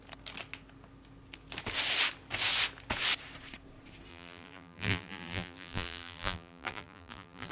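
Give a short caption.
Paper and card being handled and packed: a short clatter of clicks.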